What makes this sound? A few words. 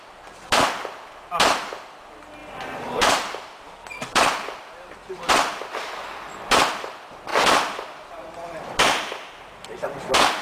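pistol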